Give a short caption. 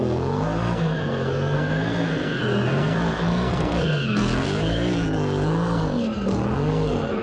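A car doing donuts.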